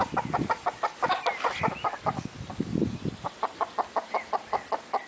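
A chicken clucking in a steady run of short calls, about four a second, as it settles in to roost in a conifer. Low rustling under the first half.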